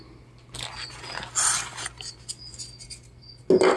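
Hands rummaging through packing inside a styrofoam-lined shipping box: soft scattered rustles of plastic and tissue paper with a few small ticks, and one louder short burst of handling noise near the end.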